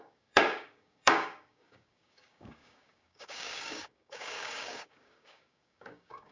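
A wooden mallet knocks three times on the plywood frame of a homemade belt sander. A cordless drill then runs in two short bursts of about half a second each, with a third starting near the end.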